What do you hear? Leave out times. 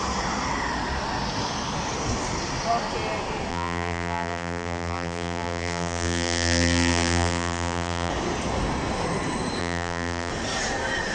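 City street traffic: cars and buses moving through a crossing with a steady low rumble of engines and tyres.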